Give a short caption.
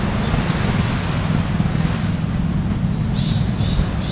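Outdoor ambience: a steady low rumble.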